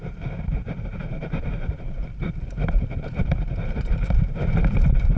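Wind rushing over the camera's microphone and the rumble and knocks of a ride down a rough dirt singletrack, with a cluster of heavier thumps about five seconds in.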